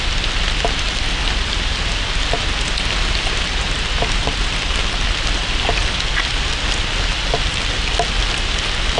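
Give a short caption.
Heavy rain in a cloudburst.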